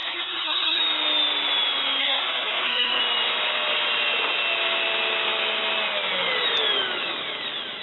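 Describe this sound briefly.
Half-inch hammer drill in a homemade wooden drill press running and boring into wood, the bit grinding steadily through the stock.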